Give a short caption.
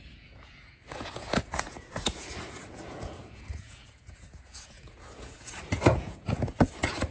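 Pokémon trading cards being flipped through by hand: stiff card stock sliding and rustling.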